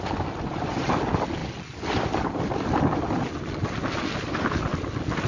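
Strong, gusty squall wind of a snowstorm blowing against the microphone: a steady rush that swells and eases, dropping for a moment about one and a half seconds in and then picking up again.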